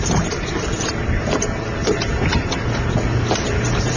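Small waves slapping and lapping against a bass boat's hull, with wind on the microphone and irregular light ticks and knocks. A low steady hum comes in about three seconds in.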